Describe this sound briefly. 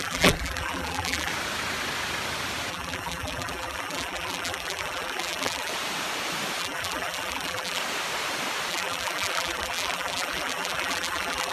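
Rushing floodwater: a river in spate gives a steady, loud roar.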